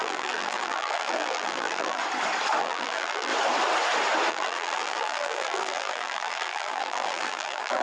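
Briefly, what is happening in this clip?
Laundry being washed by hand in a stone wash trough: water splashing and sloshing as cloth is dunked and scrubbed, with a sharper slap now and then.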